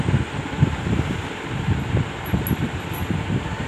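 Irregular low rumble under a steady hiss: air buffeting the microphone.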